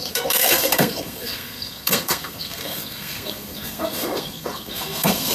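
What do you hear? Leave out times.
Chickens clucking.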